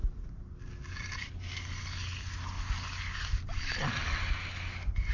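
Hand concrete groover (jointer) scraping along a control joint in fresh, broomed concrete, in several strokes with short pauses between them.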